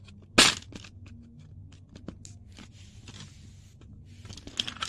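Metal geometry box and its plastic tray being handled: a sharp click about half a second in, then light clicks and rattles, with a quick cluster of them near the end.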